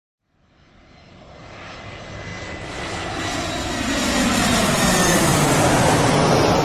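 Jet aircraft fading in from silence and growing steadily louder as it approaches: a thin, steady high whine over a rushing noise whose lower part slides down in pitch, holding at full loudness near the end.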